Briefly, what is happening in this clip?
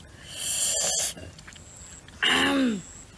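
Scattered light clicks and taps of hands handling ingredients over a bowl and wooden cutting board.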